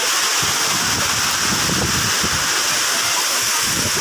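Rough sea surf rushing steadily, with wind buffeting the microphone in uneven low rumbles.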